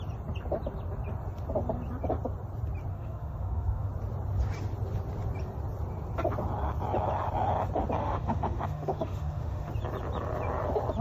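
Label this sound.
chicken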